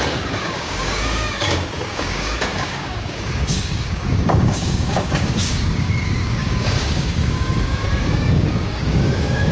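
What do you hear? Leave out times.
Garbage truck's diesel engine revved in neutral, its pitch climbing and falling back several times over a steady idle. Sharp clicks and short knocks come in between the revs.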